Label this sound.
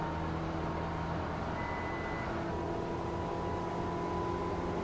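electric train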